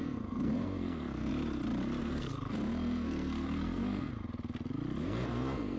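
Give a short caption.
2008 Honda CRF450R dirt bike's single-cylinder four-stroke engine under way, its revs rising and falling over and over as the throttle is worked.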